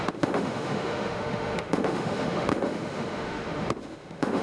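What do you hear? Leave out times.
Bright Star 'Satanic Desecration' 200-shot barrage cake firing.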